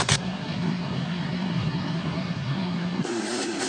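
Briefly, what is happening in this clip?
Puzzle glue being spread by hand over a finished jigsaw puzzle.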